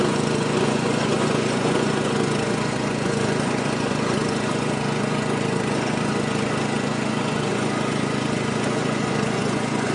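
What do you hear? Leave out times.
Westwood ride-on mower's engine running at a steady speed as the mower drives along, with no revving.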